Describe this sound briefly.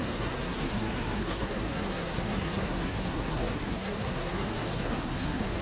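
Whitewater rapids of the Chatooga River rushing over rocks right beside the microphone, a loud, steady roar of water.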